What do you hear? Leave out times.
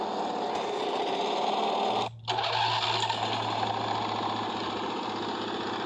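Huskee riding lawn tractor's engine running.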